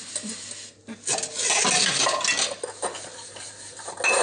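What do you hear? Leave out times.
Stainless steel pots, bowls and plates clattering against each other as they are handled.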